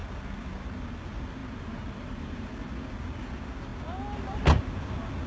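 A Ferrari convertible's door shutting with one sharp thump about four and a half seconds in, over a steady low rumble.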